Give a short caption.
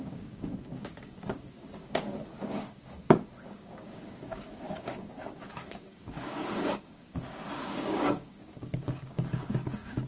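Hands handling a wooden case close to the microphone.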